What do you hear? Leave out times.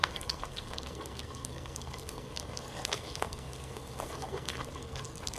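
Cheese and asparagus crackling on a hot grill pan.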